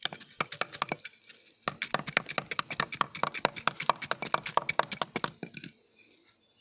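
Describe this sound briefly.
Chopping into wood with a blade, cutting into a tree trunk to open a stingless-bee nest.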